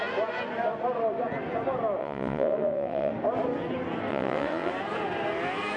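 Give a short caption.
Several motorcycle-engined carcross buggies racing on a dirt track, their engines revving up and down over one another as they accelerate and lift through the corners.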